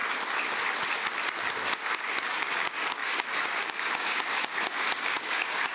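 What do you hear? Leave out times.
Audience applauding.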